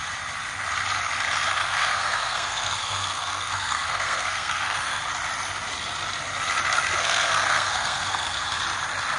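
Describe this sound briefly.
Motorised toy train running on a plastic track.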